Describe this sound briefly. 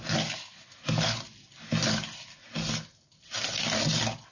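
A wooden spoon stirring a thick, wet sour cream and egg yolk filling in a plastic bowl: irregular repeated strokes of the spoon scraping through the mixture and knocking the bowl's sides, opening with one sharp knock.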